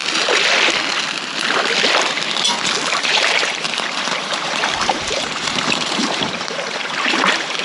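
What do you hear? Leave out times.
Small campfire crackling.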